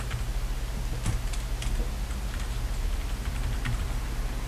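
Computer keyboard keystrokes: a single key tapped over and over at an uneven pace, as a row of identical characters is typed. A steady low hum runs underneath.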